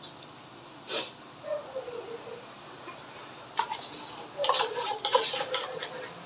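A metal spoon scraping and clinking inside a tin can of condensed milk to get the last of the thick milk out. There are squeaky scrapes and clicks, mostly in the second half.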